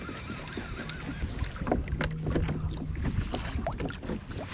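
Water slapping and sloshing against a plastic kayak hull, with wind rumbling on the microphone and scattered knocks. Near the end a hooked croaker splashes at the surface as it is reeled up to the kayak.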